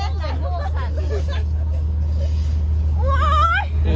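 Women's voices chatting, with a high-pitched exclamation near the end, over a steady low hum.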